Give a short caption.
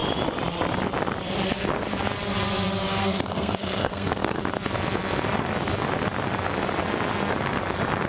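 FPV drone's electric motors and propellers, heard close up from its onboard camera: a steady whine from the spinning props.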